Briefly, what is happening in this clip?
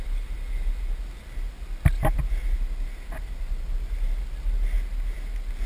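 Wind rumbling steadily on the camera microphone in an open field, with a few sharp knocks against the camera.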